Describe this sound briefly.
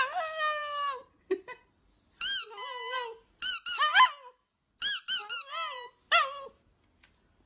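Rubber squeaky football squeezed, drawn-out squeaks, with a husky puppy howling along.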